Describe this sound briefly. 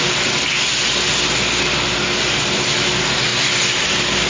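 Chicken sizzling in oil and spice masala with freshly added ground tomato in a nonstick wok, a steady frying sizzle.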